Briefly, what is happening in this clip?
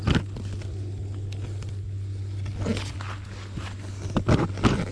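Close handling noise.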